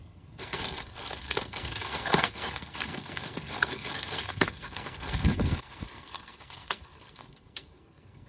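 Crisp fried food being crushed by hand inside a plastic bag: a dense crackling and crinkling that starts about half a second in and runs for about five seconds, with a dull thump near its end. It then eases to a few scattered crunches and clicks.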